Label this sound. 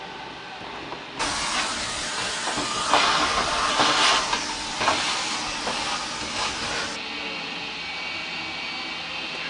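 hiss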